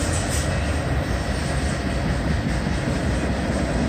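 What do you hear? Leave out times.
Freight train cars rolling past with a steady rumble and wheel squeal.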